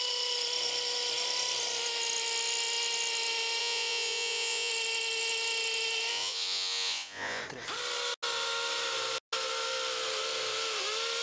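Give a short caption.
Two Makita cordless hammer drills, the 40V HP001G and the 18V XPH07, running at the same time in hammer-drill mode with 3/8-inch bits, giving a steady high whine.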